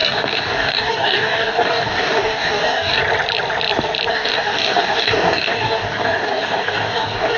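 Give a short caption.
A dense, steady frog chorus with light rain falling on the lagoon water.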